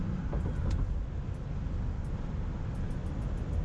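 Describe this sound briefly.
Steady low road and engine rumble inside the cab of a pickup truck while it is being driven, with a faint voice coming and going over it.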